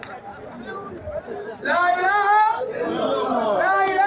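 Crowd chatter, then about two seconds in a man's loud, drawn-out voice over a microphone.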